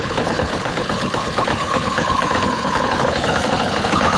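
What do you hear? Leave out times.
A small motor running with a steady fast mechanical rattle.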